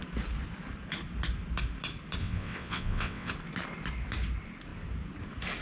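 About a dozen sharp knocks in a steady run of roughly three a second, like repeated hammering or chopping strikes, each with a slight ring.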